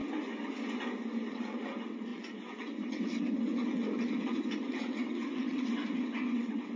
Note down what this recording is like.
Recorded at Llangloffan Fen Nature Reserve using a Zoom H4 & two home made contact mics clipped to the fence. Weather conditions were overcast & humid with a moderate wind & frequent gusts- which, together with surrounding grass, interact with the fence.